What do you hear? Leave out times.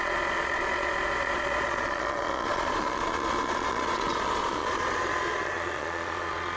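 Small model twin-cylinder steam engine running fast on live steam at 1 bar.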